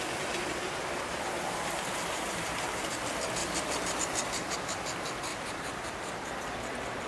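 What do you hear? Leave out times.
Standard gauge toy trains running on three-rail track: a steady whir and rumble of the electric motors and wheels.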